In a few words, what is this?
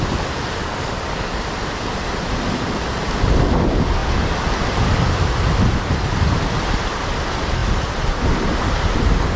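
river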